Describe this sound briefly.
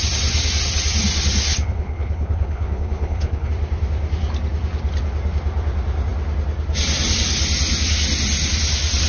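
Spray gun hissing as it sprays rubberized anti-rust underbody coating, in long steady bursts.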